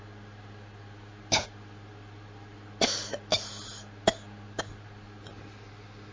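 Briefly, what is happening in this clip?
A person's dry coughs from someone who is unwell.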